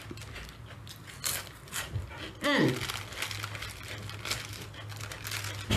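Foil potato chip bag crinkling as it is handled, with a short hummed vocal sound falling in pitch just before halfway. A low steady hum comes in about halfway.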